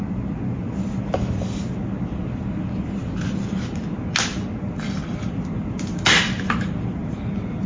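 Two sharp clicks about two seconds apart, the second louder, over a faint steady hum. Before them, a faint light hiss of granulated sugar sprinkled onto cooked black glutinous rice.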